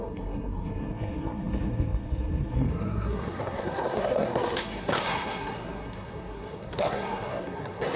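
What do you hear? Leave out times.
Skateboard wheels rolling over stone plaza tiles, with several sharp clacks of the board striking the ground.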